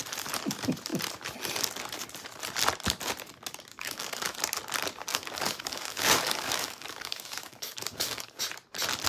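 Packaging crinkling and rustling with irregular crackles as a package is handled and opened by hand.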